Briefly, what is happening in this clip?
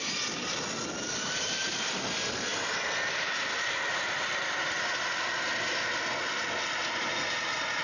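A Boeing 737-800's CFM56 turbofan engines run at taxi power, with wind noise on the microphone.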